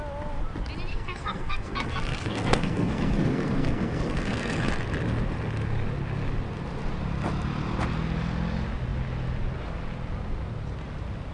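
Outdoor ambience of a low, steady rumble of road traffic, with a quick run of short high chirps in the first two seconds and a sharp click about three seconds in.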